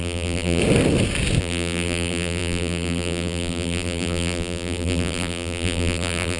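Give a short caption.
Wind rushing over the microphone and tyres rumbling on a rough road surface as a dog scooter is pulled along at speed by a team of dogs. There are a few stronger gusts and scattered small ticks.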